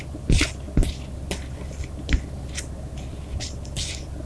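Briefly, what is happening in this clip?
Close-up chewing of a mouthful of dry water chestnut starch.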